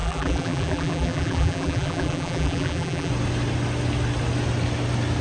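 A steady low motor hum starts about half a second in and runs on evenly, over the constant hiss of the pool's waterfall.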